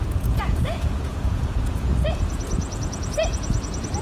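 Footsteps of a person and a dog walking on brick pavers, with scattered low thumps. Three short high chirps come through, over a fast, high pulsing trill.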